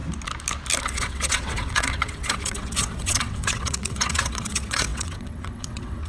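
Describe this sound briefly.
Hand ratchet clicking in fast runs as the screws holding the septic air pump's diaphragm chamber block are backed out, three runs in all.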